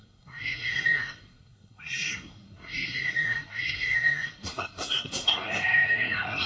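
A cat meowing: a run of short meows, each falling in pitch, then a few clicks and a longer, drawn-out meow near the end.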